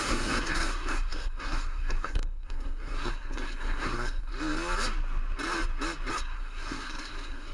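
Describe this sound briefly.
Yamaha sport ATV engine revving up and down again and again while being ridden over a rough trail, with knocks and rattles from the machine over the ground.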